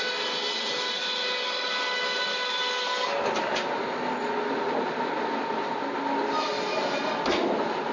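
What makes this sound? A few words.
circular saw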